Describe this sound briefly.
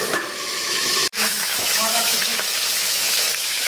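Turmeric-rubbed chitol (clown knifefish) pieces sizzling loudly as they fry in hot oil in a wok covered with a steel plate.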